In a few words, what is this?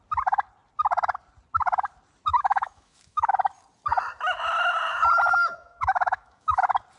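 turkey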